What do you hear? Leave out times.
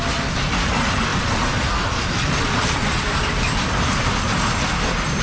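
Freight train passing, a steady rumble of wagons rolling on the rails, with a faint high whine held through most of it.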